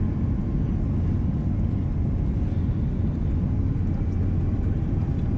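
Steady low rumble of an Airbus A330's cabin on approach, with engine and airflow noise heard from a window seat and a faint steady whine on top.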